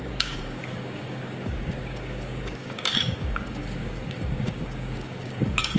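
A metal spoon clinking against a china dish: three light chinks with a short ring, a few seconds apart, over soft low knocks and a steady hum.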